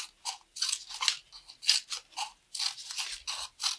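Scissors snipping short cuts into the rim of a paper plate, a quick series of crisp snips about three a second.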